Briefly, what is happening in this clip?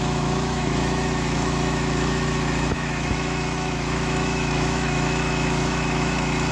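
Ruris 751KS walk-behind tiller engine running steadily under load while its eight tine blades churn through the soil.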